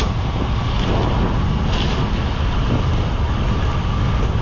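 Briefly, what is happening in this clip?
Steady rumble of wind and road noise from a bicycle in motion, with a few short clicks.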